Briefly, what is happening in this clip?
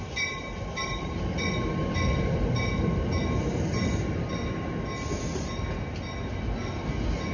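A passing NJ Transit commuter train.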